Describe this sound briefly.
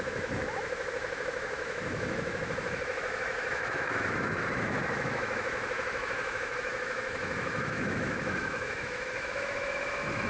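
Suzuki V-Strom motorcycle riding slowly along a dirt road, heard faintly from a helmet camera. A steady engine note runs under irregular low rumbles.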